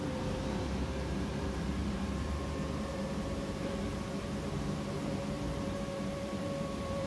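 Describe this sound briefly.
Chinook hay dryer running: a steady drone with a held whine from the machine that forces heated air into the bales.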